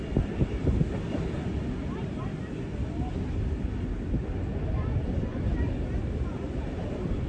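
Passenger train running along the track, heard from a carriage window: a steady rumble of wheels on rails, with a few sharp clicks over rail joints about half a second in.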